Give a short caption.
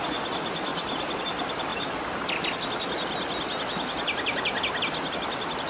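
Steady rush of falling water with several songbirds calling over it.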